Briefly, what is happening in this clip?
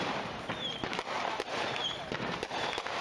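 Aerial fireworks bursting overhead: an irregular run of sharp bangs and crackles with no let-up.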